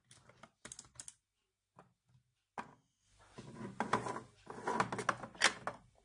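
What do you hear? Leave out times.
DeLonghi KG79 electric burr grinder running, grinding coffee beans.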